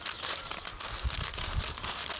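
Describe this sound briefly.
Scissors snipping through a sheet of transfer paper, many short sharp cuts at an irregular pace, with the stiff paper rustling as it is handled.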